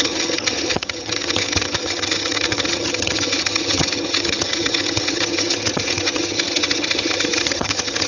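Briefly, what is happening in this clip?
Stick welding arc burning a 4 mm electrode: a steady crackling hiss with sharp pops scattered through it.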